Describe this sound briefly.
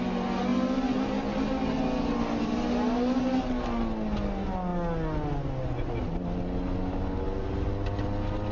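Honda four-cylinder engines launched in a drag race, the revs climbing with a dip at a gear change.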